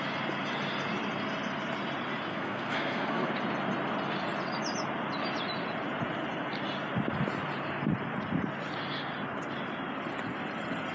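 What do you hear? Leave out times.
Steady outdoor background hum with a faint constant tone, broken by spells of low rustling and knocking from the phone being handled and walked around.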